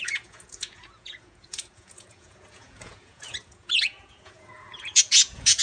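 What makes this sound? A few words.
budgie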